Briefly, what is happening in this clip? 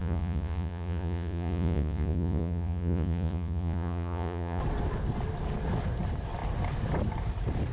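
Wind buffeting the microphone while a cyclocross bike is ridden over dirt and sand, with a steady low rumble from the tyres and the rough ground.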